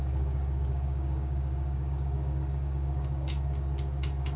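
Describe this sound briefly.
Low, steady drone of a film's soundtrack, several held tones at once.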